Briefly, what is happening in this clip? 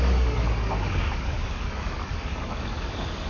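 Suzuki Jimny driving slowly, heard from inside the cabin.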